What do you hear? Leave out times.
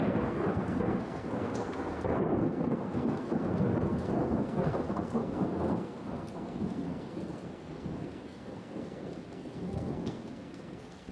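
Steady heavy rain with two long peals of thunder.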